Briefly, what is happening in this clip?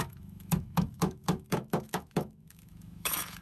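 Hammer blows on the rusted steel door sill of a Chevrolet G20 van, knocking out rotten metal.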